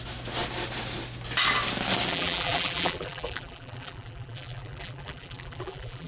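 Rustling and crinkling as polyester fiberfill is pulled from its plastic bag and pushed into a fabric pillow cover, loudest for about a second and a half starting around a second in.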